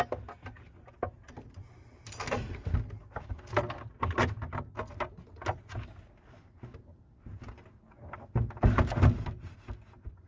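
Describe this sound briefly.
Irregular clicks, rustles and knocks of gloved hands feeding stiff wires into a new RV automatic transfer switch's box and handling it, with a few louder bumps along the way.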